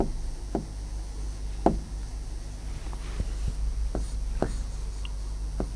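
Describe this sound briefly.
Writing on a board: about a dozen short, irregular taps and strokes, over a steady low electrical hum.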